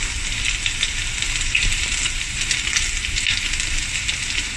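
Butter and olive oil sizzling in a stainless steel pan with ground spices sitting in the hot fat, a steady fizz with a few small pops.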